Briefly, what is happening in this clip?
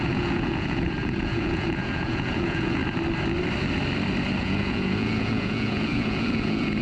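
Dirt-track race car engine running hard at racing speed, heard from inside the cockpit.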